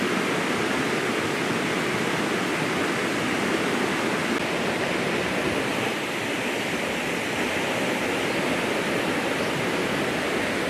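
Creek water rushing over rocks, a steady, unbroken noise of flowing water.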